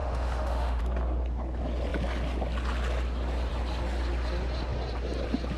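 Steady low drone of a sportfishing boat's engine, with wind and the wash of water against the hull.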